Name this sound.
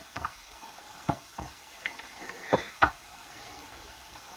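computer mouse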